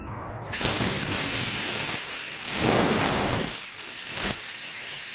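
CO2 cold gas thruster firing, a loud gas-jet hiss that bursts on about a second in. Its strength rises and dips several times as the servo valve throttles the flow.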